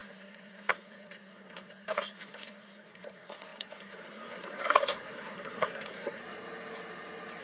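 Small sterling silver parts, a box clasp and chain links, clicking and clinking against each other and the workbench as they are handled: scattered sharp ticks, loudest about five seconds in, over a low hum.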